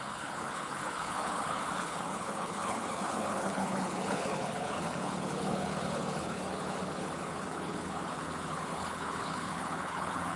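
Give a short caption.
Heavy diesel trucks climbing a steep grade under load: a Hino truck's engine runs hard as it goes by.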